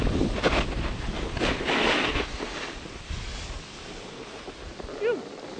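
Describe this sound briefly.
Wind rushing over the microphone of a camera carried downhill by a snowboarder, mixed with the scrape of a snowboard edge over packed snow.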